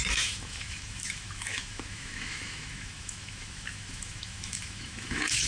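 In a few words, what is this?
spoon and bowl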